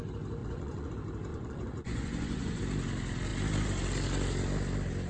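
A Dodge Charger's engine idling steadily, then, after a cut nearly two seconds in, a BMW sport bike's engine running louder as the motorcycle pulls away, swelling about three to four seconds in.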